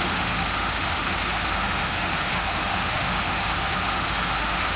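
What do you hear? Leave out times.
Heavy truck diesel engine running steadily while the truck's hydraulic outrigger legs lift its front end.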